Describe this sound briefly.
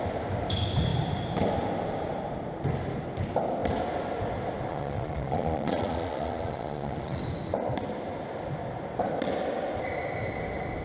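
Racketball rally.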